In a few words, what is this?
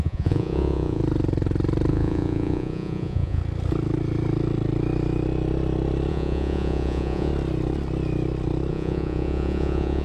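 motorcycle engine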